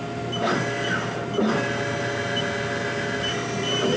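Haas VF-3 vertical machining center spindle and drive running with a steady whine of several tones, with two brief sweeping sounds about two-thirds of a second and one and a half seconds in. Near the end the pitch begins to rise as the spindle speeds up toward 10,000 rpm.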